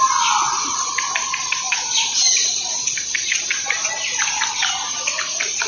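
Birds in a tropical aviary chirping and calling, with many short, sharp chirps scattered throughout over a steady high hiss.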